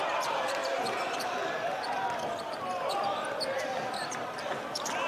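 Live game sound on an indoor hardwood basketball court: a ball being dribbled, with short sharp knocks, over a bed of crowd chatter. The crowd grows louder about four and a half seconds in.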